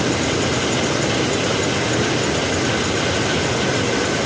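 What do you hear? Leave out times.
Several rapier looms running together: a loud, dense, steady mechanical clatter that never lets up.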